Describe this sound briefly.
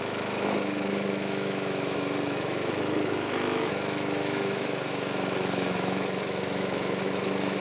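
Lawn mower engine running steadily.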